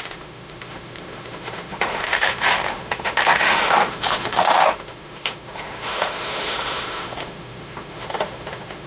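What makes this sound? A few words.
plastic packaging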